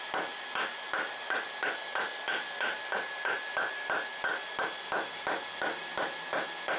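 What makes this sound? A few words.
mallet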